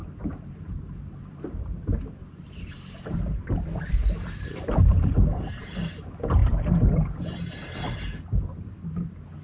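Steady low hum of a bow-mounted electric trolling motor on a bass boat, with scattered knocks and scuffs on the deck and several short hissing rushes while a fish is fought on rod and reel.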